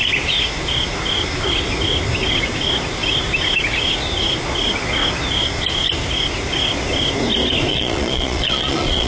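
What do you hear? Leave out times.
Insects chirping in a steady, evenly pulsed rhythm.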